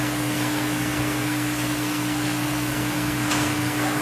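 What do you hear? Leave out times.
A steady electrical hum: one held tone with fainter lower tones beneath it and a light hiss.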